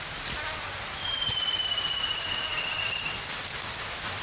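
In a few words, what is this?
insect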